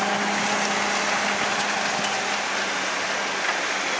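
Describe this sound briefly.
Diesel engines of a John Deere 8310R and a New Holland T7.315 tractor (both six-cylinders) running steadily under load while each pulls a plough through the soil.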